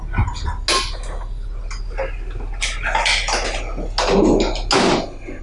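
Hard knocks and clattering of a box and small objects being handled on a tabletop, with a rustling, clattering stretch about three and a half seconds in and the loudest knock about four and a half seconds in.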